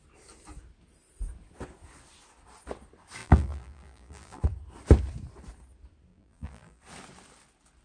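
A string of about seven irregular dull thumps and knocks, the two loudest about a third and two thirds of the way through, with light rustling between: things being handled and set down on a wooden floor during tidying up.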